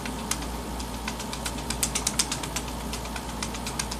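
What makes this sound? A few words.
clicking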